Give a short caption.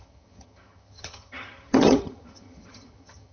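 Small plastic parts being handled on a tabletop: a film leader retriever, a 35 mm film cartridge and a plastic film canister from a disassembled disposable camera. There are several sharp clicks and knocks with soft rustling between them.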